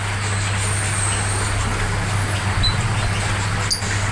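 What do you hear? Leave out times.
Lovebirds chirping.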